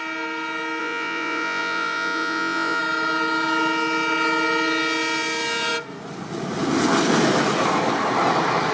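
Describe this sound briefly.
Train running noise.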